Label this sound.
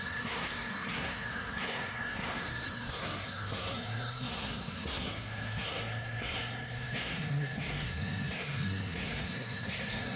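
bell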